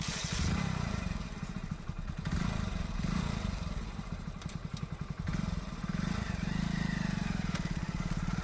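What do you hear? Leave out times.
Hero Splendor Plus motorcycle's 97cc single-cylinder four-stroke engine idling.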